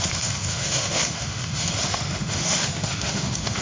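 Open-air ambience: a steady low rumble, likely wind on the microphone, with scattered short clicks and a few brief high chirps. The loudest click comes just over a second in.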